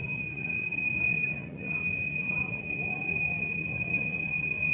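Buzzer of a homemade fire alarm model sounding its alarm as one steady, unbroken high-pitched tone.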